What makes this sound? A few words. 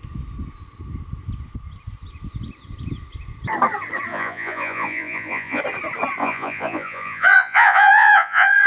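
chicken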